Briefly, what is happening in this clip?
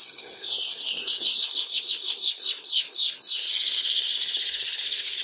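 Domestic canary singing continuously: long rolling trills alternating with runs of fast, sharply repeated notes, high in pitch.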